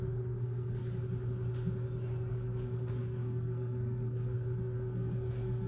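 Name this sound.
paintbrush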